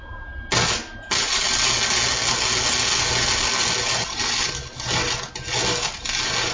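Wire-feed welder arc crackling on steel: a short burst about a second in, then one continuous bead lasting nearly six seconds that stops just before the end.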